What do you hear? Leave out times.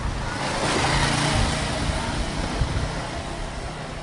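A motor vehicle passing close by on the street.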